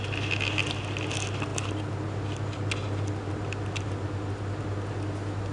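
Steady low hum with a few faint clicks scattered through it.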